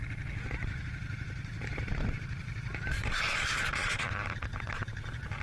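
ATV engine idling steadily. About three seconds in, a loud rustling, scraping burst lasts about a second, followed by a few sharp ticks.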